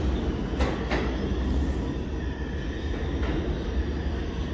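New York City subway train running on the Lexington Avenue line: a steady low rumble, with two sharp wheel clicks about a second in and a faint high wheel squeal in the middle.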